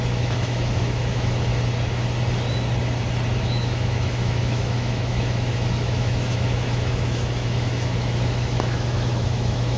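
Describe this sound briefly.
Steady low hum of background noise, with a few faint, short, high peeps from a day-old button quail chick.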